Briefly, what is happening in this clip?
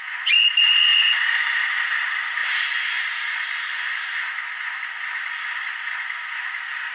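DCC sound decoder in an HO scale REE Renault VH railcar model playing through its small speaker.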